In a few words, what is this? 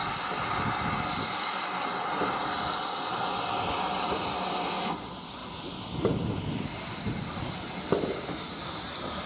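steam locomotive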